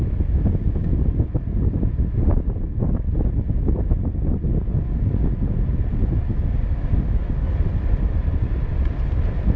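Wind buffeting the microphone of a camera on a moving bicycle: a loud, steady, gusty low rumble.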